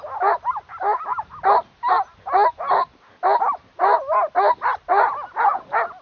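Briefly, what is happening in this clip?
Sled dogs barking and yipping in quick, repeated calls.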